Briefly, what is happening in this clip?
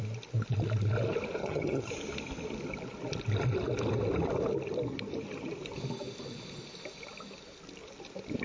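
A scuba diver breathing through a regulator, heard underwater.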